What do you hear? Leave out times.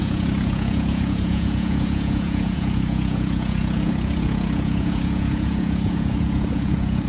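Engine of a wooden river longboat running steadily at an even speed, with water rushing along the hull as the boat moves.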